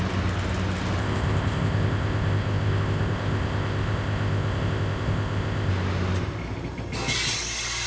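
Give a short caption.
A 1983 Whirlpool NCHBA 2.5-ton heat pump's outdoor unit starting up.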